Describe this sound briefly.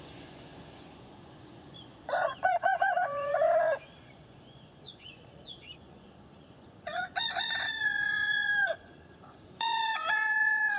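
Roosters crowing.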